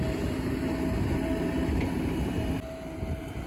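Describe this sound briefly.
Diesel engines of JCB backhoe loaders and tipper trucks running under load during digging and loading, with a steady whine that wavers slightly in pitch.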